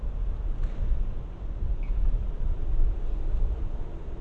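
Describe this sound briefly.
Wind buffeting the microphone: a loud, gusty low rumble that fluctuates throughout.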